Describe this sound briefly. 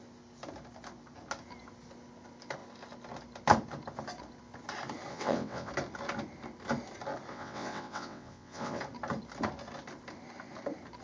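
Hands handling sealed lead-acid batteries in a metal UPS battery cartridge: irregular clicks, knocks and scrapes as batteries are shifted in the tray and wire connectors are worked on and off their terminals.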